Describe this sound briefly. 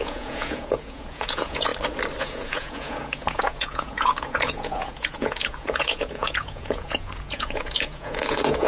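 Close-miked mukbang eating: wet chewing and smacking of soft-boiled egg and shrimp in sauce, with a few louder slurpy swells.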